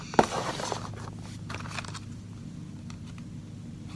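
Small cardboard toy boxes being handled: a sharp knock about half a second in, then a brief rustle and scrape, and a few faint handling clicks over a low steady background hum.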